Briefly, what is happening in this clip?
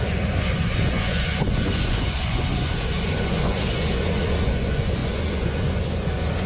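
Rover 1S60 gas turbine on a homemade garden tractor running steadily under load while the tractor pulls a rototiller through soil: a steady high whine over a loud rush.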